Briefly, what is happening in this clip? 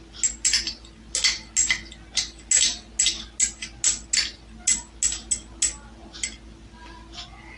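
A bar measure tapped repeatedly on the rim of a glass mason-jar mug to shake out the last thick peach purée.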